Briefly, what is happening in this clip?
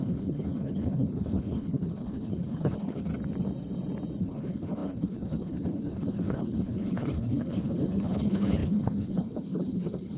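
Luge cart rolling down the track, its wheels making a steady low rumble, over a constant high-pitched insect drone.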